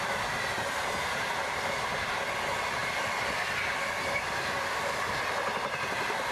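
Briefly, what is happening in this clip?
The Ghan passenger train passing close by. Steady tones build as the locomotives approach.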